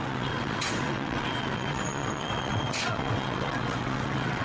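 Steady hum of city traffic, with two sharp knocks about two seconds apart, the second the louder, as a climber moves on steel scaffolding frames.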